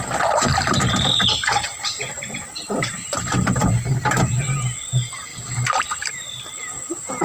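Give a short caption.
Irregular knocks, clacks and thumps on a small wooden fishing boat as the men shift about and handle their lines and gear on the deck.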